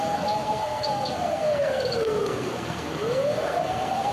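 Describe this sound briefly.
A siren wailing.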